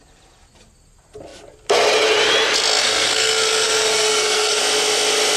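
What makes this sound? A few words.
chop saw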